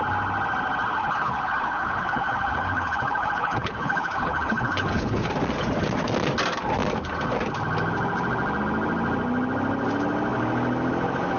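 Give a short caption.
Police car siren switching between a fast yelp and a slower rising-and-falling wail, heard during a pursuit.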